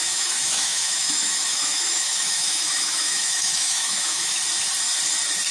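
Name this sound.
water tap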